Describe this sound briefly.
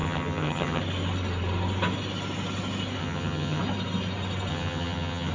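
JCB backhoe loader's diesel engine running steadily, heard close up from the operator's seat while the backhoe arm digs. A few sharp metallic knocks from the arm and bucket.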